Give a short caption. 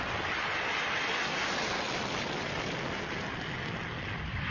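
F-15 fighter jet's twin engines in full afterburner on the takeoff roll: a loud, steady rushing jet noise.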